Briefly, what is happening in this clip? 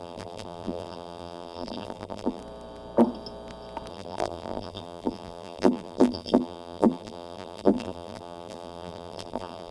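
A single sea catfish, held close to a hydrophone in an aquarium tank, making its percolator-like noise.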